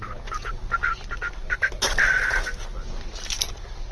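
Birds calling: a quick series of short chirps, then a longer, harsher call about two seconds in, over a steady low rumble.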